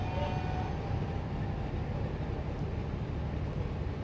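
NSW 80 class diesel-electric locomotive's Alco V12 engine idling steadily with the train standing still, a low, even rumble.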